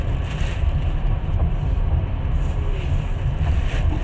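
Long-distance passenger train running along the track, heard from inside the carriage: a steady low rumble of wheels on rails.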